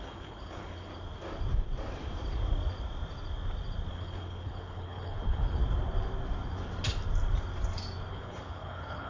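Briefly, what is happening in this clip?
Truck traffic on Interstate 40 heard from a short distance.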